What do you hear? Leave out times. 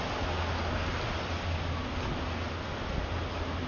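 Steady low engine hum of a Chris-Craft motorboat cruising slowly past, mixed with water wash and wind noise on the microphone. It grows slightly fainter over the stretch.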